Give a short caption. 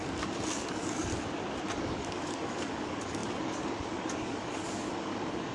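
Steady, even background hum and hiss, like a running fan or air conditioner, with a few faint clicks from handling the packaging.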